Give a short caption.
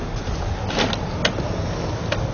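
Toy ride-on quad rolling along a concrete sidewalk: its plastic wheels rattle steadily.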